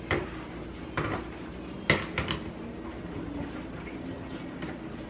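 Kitchen knife slicing through a lemon and knocking on the plate beneath it: about six sharp taps, unevenly spaced, with a pause of a few seconds before the last one.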